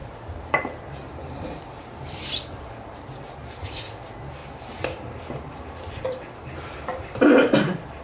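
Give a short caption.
Bamboo sticks knocking now and then.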